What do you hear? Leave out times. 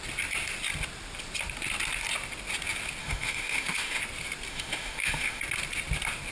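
Packaging being handled in a cardboard box: rustling and crinkling of cardboard inserts, bubble wrap and plastic bags in uneven stretches, with scattered sharp clicks and knocks.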